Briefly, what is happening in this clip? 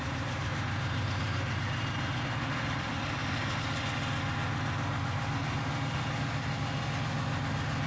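Two diesel-electric freight locomotives approaching, their engines running with a steady deep drone that grows slightly louder as they come nearer.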